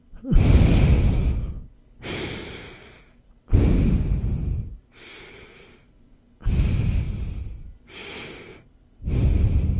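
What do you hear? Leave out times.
Close-miked nasal breathing for ASMR.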